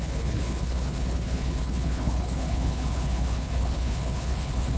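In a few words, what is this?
truck engine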